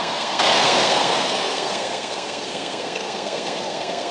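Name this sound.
crowd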